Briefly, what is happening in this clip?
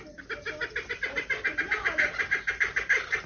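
Poultry calling.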